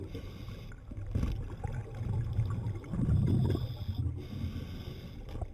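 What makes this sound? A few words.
diver bubbles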